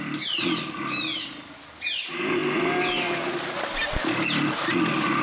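Animal calls: high chirps falling steeply in pitch, repeating every half second or so, over a lower, noisier animal cry.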